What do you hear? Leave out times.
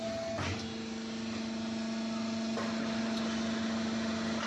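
QT4-18 concrete hollow block machine working through a moulding cycle. The electric motor hums steadily throughout.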